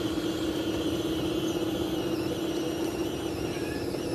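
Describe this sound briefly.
Electric drive motors and gearboxes of a battery-powered remote-control D11 bulldozer model, whining steadily as it tracks across loose dirt, growing gradually quieter as it drives away.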